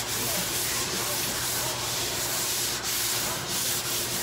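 Disinfecting wipe rubbed back and forth across a wooden tabletop by a gloved hand: a steady scrubbing hiss that rises and falls with the strokes.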